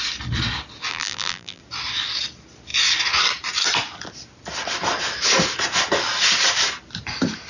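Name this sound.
paper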